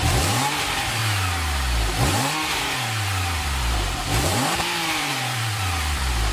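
Porsche 911 Carrera 2S's 3.8-litre flat-six engine revved three times while stationary, heard at the twin exhaust tips. Each blip rises quickly in pitch and sinks back slowly toward idle.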